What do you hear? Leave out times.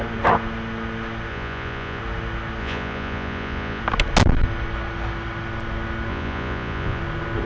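A steady hum.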